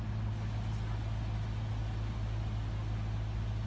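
Cessna 150's four-cylinder Continental O-200 engine and propeller droning steadily inside the cockpit, throttled back to about 1500 rpm.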